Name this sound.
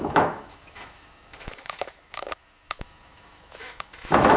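door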